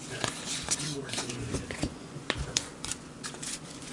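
Trading cards being handled and flicked through by hand: faint, irregular small clicks and rubs as the cards slide over one another.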